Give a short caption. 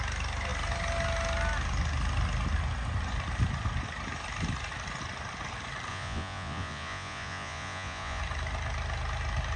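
Massey Ferguson 240 tractor's three-cylinder diesel engine running steadily as it pulls a cultivator and leveling plank across tilled soil.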